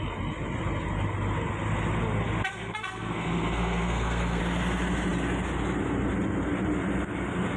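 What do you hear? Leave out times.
Heavy diesel trucks, a Hino container tractor among them, running close by on the highway with a deep engine drone and tyre noise.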